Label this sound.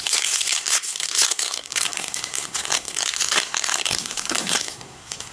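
foil wrapper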